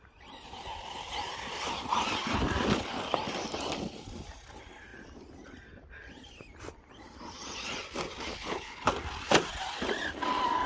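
Arrma Notorious 6S RC monster truck driving over gravel and snow: tyres scraping and crunching, with the motor whining and a few sharp knocks as it bounces about nine and a half seconds in.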